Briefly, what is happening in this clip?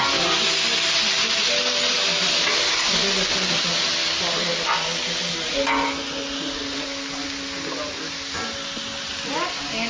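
Shaved steak sizzling on a flat-top griddle, with metal spatulas scraping and clacking against the steel plate as the meat is chopped and turned.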